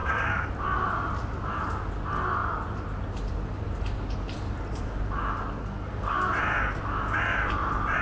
Sachsenstr., Karlsruhe, Deutschland - morning backyard ambience with crows
lots of crows gather in the morning on the roofs, weekend morning ambience in a backyard, raindrops
(Sony PCM D50)